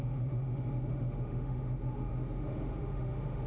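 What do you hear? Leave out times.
BMW motorcycle engine running steadily at an even cruising speed.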